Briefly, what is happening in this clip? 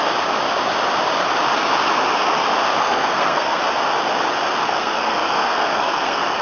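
The Afon Artro swollen by heavy rain, rushing loudly and steadily over rocky rapids.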